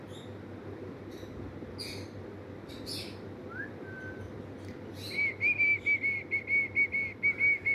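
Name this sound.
parrot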